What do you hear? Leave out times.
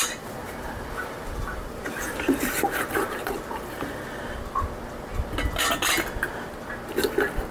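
Metal spoon and utensils clinking against a stainless steel stockpot, a canning funnel and a glass canning jar as apple pie filling is spooned into the jar.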